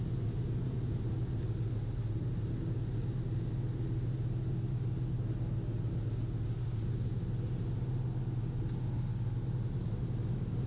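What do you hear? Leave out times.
A boat's engine running steadily, a constant low drone with no change in speed.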